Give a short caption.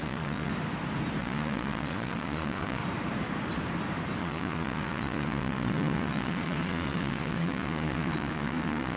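Steady outdoor city ambience: a continuous low hum and hiss of distant traffic, with no distinct events.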